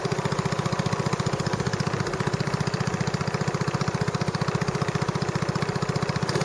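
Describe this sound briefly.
Small boat's engine running steadily under way: a constant low drone with an even hiss of water and air above it.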